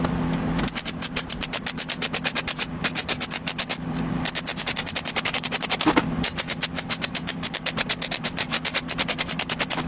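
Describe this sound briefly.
Welding on stainless-steel body panels: a rapid, irregular crackle of sharp clicks in bursts with short pauses, over a steady low hum.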